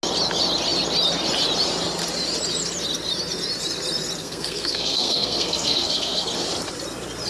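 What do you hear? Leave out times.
Many small birds chirping and twittering at once in the trees, a dense, steady chatter of short high calls.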